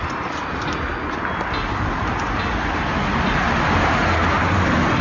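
Street traffic: a motor vehicle coming past, its engine hum and tyre noise growing louder and peaking about four to five seconds in.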